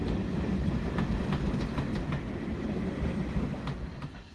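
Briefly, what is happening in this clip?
BR Standard Class 4 2-6-4 tank engine 80151 pulling away under steam: regular exhaust chuffs that quicken and grow louder as it passes close.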